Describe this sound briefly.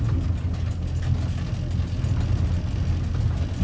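Diesel train's engine running steadily as it pulls away from a station, heard from the driver's cab, with scattered clicks of the wheels over rail joints and points.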